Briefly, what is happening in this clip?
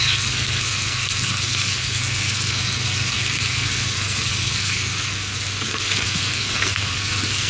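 Trout fillets frying in oil in a steel pan over a campfire: a steady sizzling hiss with a few sharp pops now and then.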